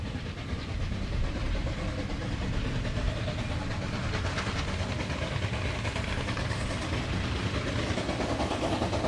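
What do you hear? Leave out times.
Narrow-gauge C2 class steam locomotive working slowly along light track, with steam escaping at the cylinders and running gear noise.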